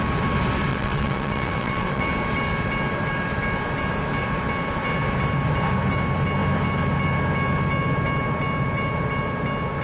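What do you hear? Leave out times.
Level-crossing warning bell ringing over the rumble of an empty coal train rolling away.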